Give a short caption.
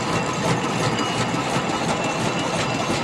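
Barbed wire making machine running steadily: gears, shafts and the twisting head clatter in a fast, even rhythm over a steady high whine as wire is fed and twisted.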